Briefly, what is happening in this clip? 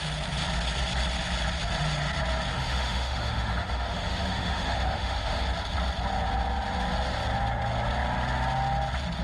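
Caterham Seven's 2.3-litre Ford Duratec four-cylinder engine at racing speed. Its pitch climbs steadily through the revs and falls back several times.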